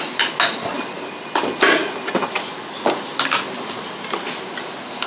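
Plastic food containers and their lids clicking and knocking as they are opened, handled and set down on a wooden chopping board: a string of irregular sharp knocks, the loudest about one and a half seconds in.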